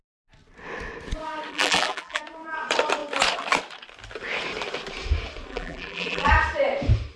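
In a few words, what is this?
voice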